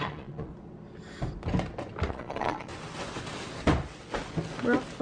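Plastic grocery bag crinkling as produce is handled, with scattered knocks and taps from packaging being moved and set down; the crinkling grows steady about two and a half seconds in, with one sharper knock shortly after.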